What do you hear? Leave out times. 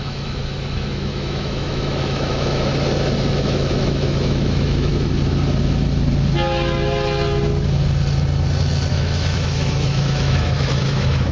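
CN freight train's diesel locomotives growing louder as they approach and pass beneath.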